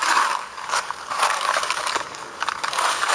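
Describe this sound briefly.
Scraping, rustling and crunching as a person squeezes out through the hollow of a tree trunk, clothes and hands rubbing against the bark.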